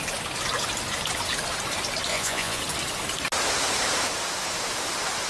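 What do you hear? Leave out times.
Water trickling and splashing, with many small drips.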